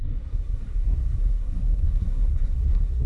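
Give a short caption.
Car interior road noise: a steady low rumble of the car's tyres and engine on a dirt road, with a few faint clicks over the bumps.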